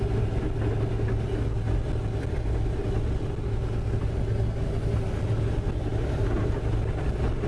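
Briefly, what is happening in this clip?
Semi truck's diesel engine running steadily at low speed, heard from inside the cab as the truck rolls slowly across a parking lot.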